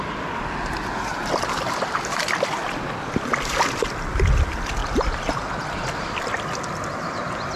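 Shallow trout stream running steadily, with a scatter of short clicks and rustles in the middle from the fish and gear being handled close by.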